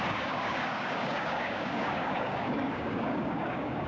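A pair of BAC 167 Strikemaster jets, each with a single Rolls-Royce Viper turbojet, flying past in a display. A loud, steady rush of jet engine noise.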